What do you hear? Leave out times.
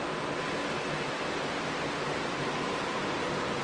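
Steady rushing background noise of ventilation.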